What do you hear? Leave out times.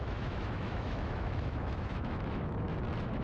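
Loud, steady wind buffeting on the microphone of a camera riding on a moving pit bike. No separate engine note stands out from the rush.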